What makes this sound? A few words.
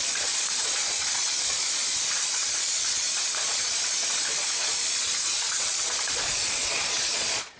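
spray can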